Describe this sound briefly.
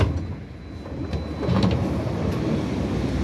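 BKM 802E tram standing at a stop.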